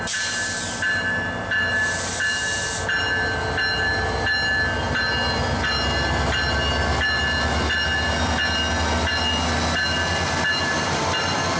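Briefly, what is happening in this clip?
A SunRail commuter train's diesel locomotive, an MPI MP32PH-Q, running at the platform with a steady hum.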